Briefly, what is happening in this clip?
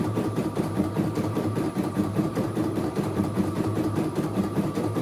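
CNY E900 computerized embroidery machine stitching a design, with a steady, rapid needle rhythm and a constant whine.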